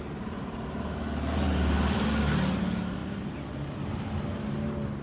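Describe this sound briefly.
A motor vehicle passing by on the road.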